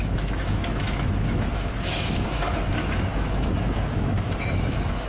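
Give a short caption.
Freight train rolling by.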